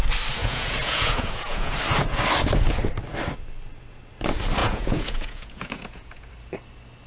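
A large cardboard box being handled and turned around on a table: the cardboard rubs and scrapes, with a few dull knocks as it is set down and shifted, dying away over the last second or two.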